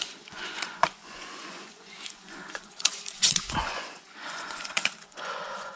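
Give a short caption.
Rustling and crunching in dry leaf litter and twigs, with a few sharp clicks and knocks.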